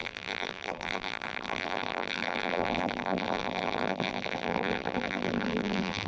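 A chainsaw-felled tree's hinge wood cracking and popping in a rapid run of snaps as the trunk tips over on its cut. The crackling builds louder over the first couple of seconds and keeps going as the tree leans further.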